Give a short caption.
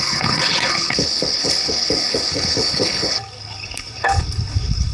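Insects chirring steadily in one high, even note, with scattered light clicks.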